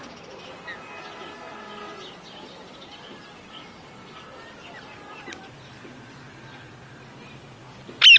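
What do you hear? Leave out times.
Birds chirping and calling faintly, many short twittering calls and glides.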